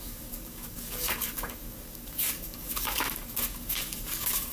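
Pages of a paperback picture book being flipped and turned by hand: a series of short, soft paper rustles and flicks.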